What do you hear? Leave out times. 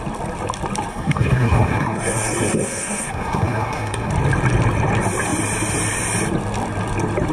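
Scuba regulator breathing heard underwater.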